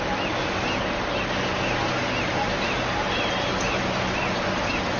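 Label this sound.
water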